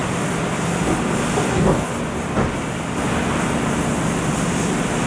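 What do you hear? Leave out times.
Steady machinery running with a low hum, while wooden blocks knock and thud as they are tossed into a truck bed.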